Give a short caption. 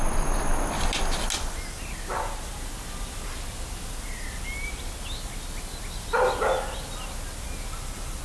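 Outdoor ambience.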